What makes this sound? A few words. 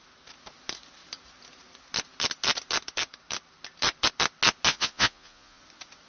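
screwdriver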